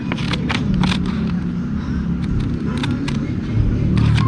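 Scissors snipping open a papaya seed packet: a series of short, sharp clicks and crinkles, the loudest about three-quarters of a second in, over a steady low background rumble.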